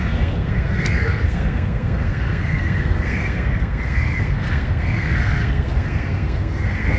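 Short bird calls repeated every second or so, about eight in all, over a steady low rumble.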